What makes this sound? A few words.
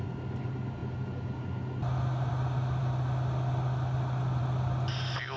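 aircraft engine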